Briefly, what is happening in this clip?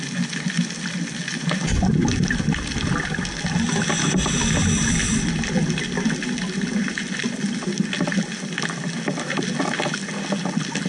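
Muffled underwater ambience heard through a sealed GoPro housing.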